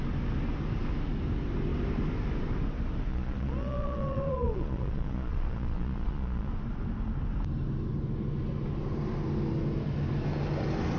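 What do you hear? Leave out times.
Straight-piped Ford Mustang GT 5.0 V8 exhaust heard from inside the cabin while cruising.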